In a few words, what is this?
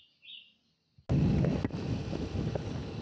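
wind noise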